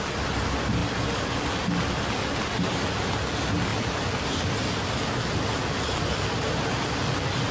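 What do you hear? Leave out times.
Steady rain falling at a railway station: an even hiss with a low hum underneath.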